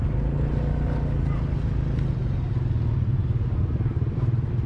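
Street ambience: a steady low engine hum with people talking in the background.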